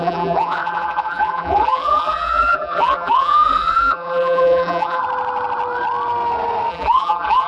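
Several fire truck sirens sounding at once: repeated quick rising whoops over a long steady wail that slowly falls in pitch, loud throughout.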